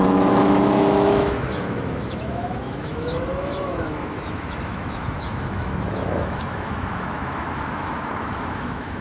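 A car engine pulling away loud and close, its pitch dipping and climbing, stops abruptly under one and a half seconds in. Then a car engine revs faintly in the distance a few times in short rising and falling glides. Birds chirp over steady outdoor background noise.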